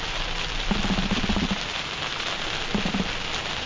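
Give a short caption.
Rain pattering steadily on a hunting blind, a continuous hiss with scattered low knocks and thuds in several clusters.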